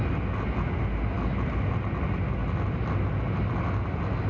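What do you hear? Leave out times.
Steady cabin noise inside a Taiwan High Speed Rail 700T train running at speed between stations: a constant low rumble and rush of wheels, rails and air. A faint high-pitched whine rides on top.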